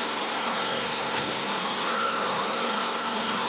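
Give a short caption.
GWR Prairie 2-6-2T steam tank locomotive No. 5521 blowing off steam with a steady loud hiss.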